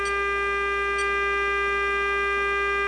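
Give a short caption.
Steady sine-wave test tone from the LM386 audio amplifier under test, slowly getting louder as the signal generator's input level is turned up toward 2 volts output, over a low mains hum.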